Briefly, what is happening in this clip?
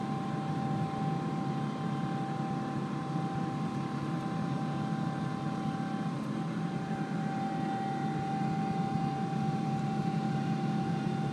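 Boeing 777-200ER's GE90 turbofan engines at takeoff thrust, heard inside the cabin: a loud, steady rumble with a constant whine over it, through the takeoff roll and liftoff.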